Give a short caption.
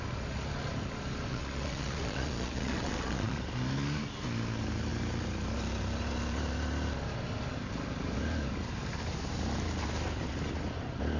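Honda CRF150L's single-cylinder four-stroke engine running under way, steady.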